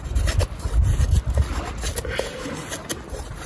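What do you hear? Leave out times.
Knife blade shaving thin curls off a dry wooden stick while carving a feather stick.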